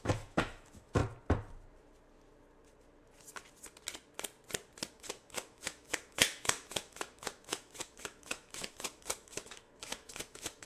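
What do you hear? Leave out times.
Oracle card deck being shuffled by hand: a few soft handling clicks.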